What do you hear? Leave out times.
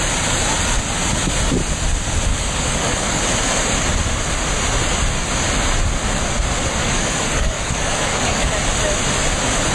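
Heavy ocean surf churning and breaking against a rocky shore, a steady rushing wash of water with wind buffeting the microphone.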